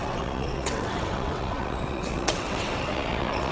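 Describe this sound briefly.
Badminton rally.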